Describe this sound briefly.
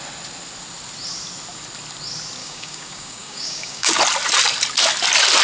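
A monkey splashing and sloshing in a shallow muddy puddle while it forages with its hands and face in the water. The sound comes in three bouts.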